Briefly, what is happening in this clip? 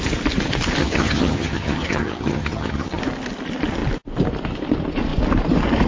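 Mountain bike rolling fast down a dirt trail strewn with dry leaves.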